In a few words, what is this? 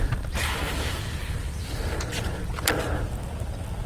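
lake ambience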